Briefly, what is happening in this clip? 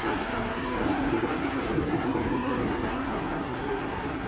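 Boeing 737-900ER's CFM56-7B jet engines on the landing roll just after touchdown.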